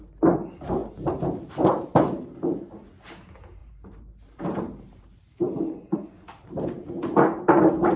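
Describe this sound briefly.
Aluminium flashing being cut with tin snips and handled: irregular crunching snips and the thin metal sheet rattling and flexing against the bench.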